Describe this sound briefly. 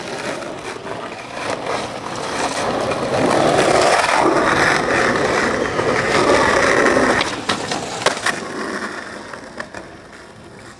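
Skateboard wheels rolling loudly over rough asphalt, broken by several sharp clacks of the board popping and landing.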